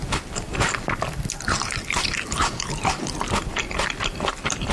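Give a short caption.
Close-miked biting and chewing of black sapphire grapes, seedless and eaten whole with the skin on: a steady run of sharp wet clicks.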